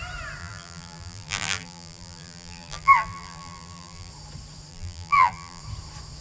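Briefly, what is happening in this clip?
Spotted deer (chital) giving sharp alarm calls.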